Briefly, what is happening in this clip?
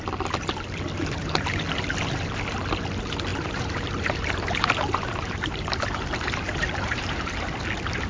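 Shallow creek water running and trickling steadily past and under ice shelves hung with icicles, with small splashes now and then.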